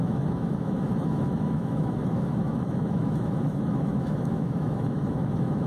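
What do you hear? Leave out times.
Steady low roar inside the passenger cabin of an Airbus A320 during the climb after takeoff: engine noise and airflow over the fuselage, even in level throughout.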